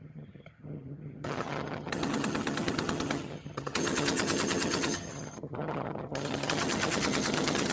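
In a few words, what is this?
machine gun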